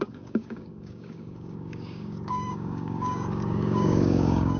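Motorcycle engine passing close by on the road, growing louder to a peak about four seconds in, then easing off. A couple of sharp knocks come right at the start, and a short high beep repeats about every three quarters of a second through the second half.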